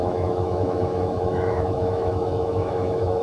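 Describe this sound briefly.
Steady background hum with one constant mid-pitched tone running through it, and no distinct events.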